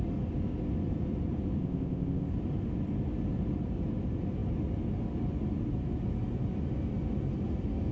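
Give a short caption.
Steady cabin noise of an Airbus A321 in flight on descent, heard from a seat over the wing: engine and airflow noise with a low rumble and a faint steady hum.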